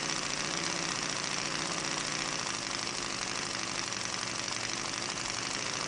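Halo five-cylinder radial model engine running steadily on compressed air and spinning its propeller, with a fast, even rhythm.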